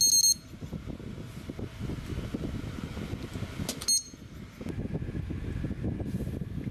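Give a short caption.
Hirisi S5 wireless carp-fishing bite alarms beeping.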